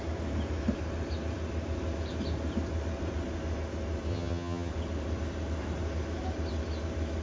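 Steady low droning hum of running machinery, with a few faint, short high chirps over it.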